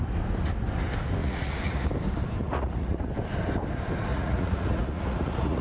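Strong wind buffeting the microphone on a tugboat's deck, with choppy sea water rushing along the hull as the tug moves ahead; a few brief gusts stand out, about a half, two and a half and three and a half seconds in.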